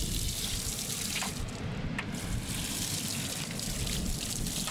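Water running from an outdoor standpipe tap and splashing over a unicycle's fat knobbly tyre and wheel, rinsing off beach sand that has got onto the disc brake.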